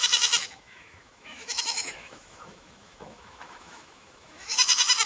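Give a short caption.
Goats bleating.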